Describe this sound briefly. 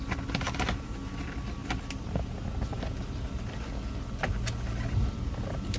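Plastic upper steering column cover being fitted and pressed into place.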